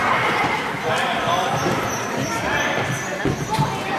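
Sports-hall ambience of a girls' indoor football match: children's voices calling and shouting throughout, with a few sharp thumps of the ball on the hall floor near the end.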